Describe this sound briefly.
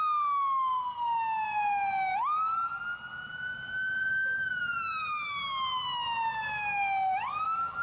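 Traffic noise from a passing car.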